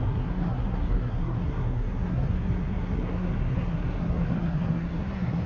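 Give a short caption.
Steady street traffic noise, with cars running along the road and a continuous low hum underneath.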